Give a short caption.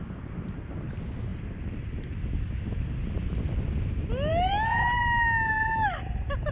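Wind buffeting the microphone during flight.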